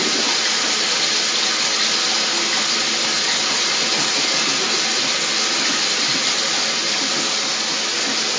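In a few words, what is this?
mug stirring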